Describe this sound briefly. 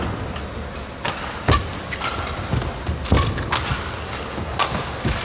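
Badminton rally.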